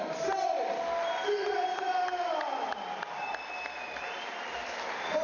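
A man's voice over a hall PA, drawing out his words as the winner's arm is raised, with the crowd applauding and scattered claps underneath.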